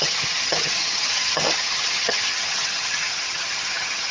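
Flaked milkfish (bangus) meat sizzling steadily in hot oil with garlic and onion in a metal wok, with four sharp clinks of a metal spatula striking the wok in the first two and a half seconds as the meat is stirred and broken up.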